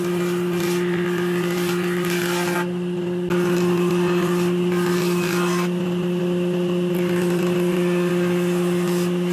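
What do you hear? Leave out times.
Combination woodworking machine's jointer running with a steady motor hum, while a wooden board is pushed over the spinning cutterhead in several passes, each pass a loud rasping cutting noise.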